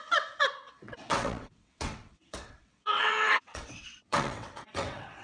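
A woman laughs in quick bursts for about a second. Then a mini basketball thuds several times, about six knocks, against an over-the-door hoop's backboard and the wooden door it hangs on. A short cry comes a little past halfway.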